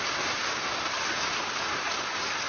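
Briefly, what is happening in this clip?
Coated chicken pieces frying in hot oil in a pan.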